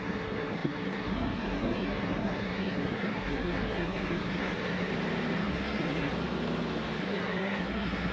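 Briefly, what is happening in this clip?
Off-road vehicle driving along a track.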